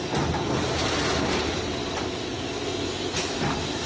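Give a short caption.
Jigsaw puzzle bagging machine (vertical form-fill-seal packer) running: a steady mechanical din broken by about four sharp clacks as its pneumatic sealing jaws work through a bag cycle.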